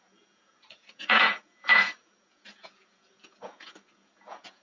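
Two short clatters of kitchenware about half a second apart, a little over a second in, the second with a brief ring, followed by a few faint ticks.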